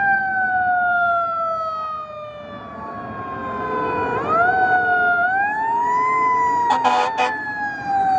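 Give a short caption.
A fire engine's Federal Signal Q2B mechanical siren, spun up quickly again and again and left to wind down slowly between, growing louder as the truck approaches.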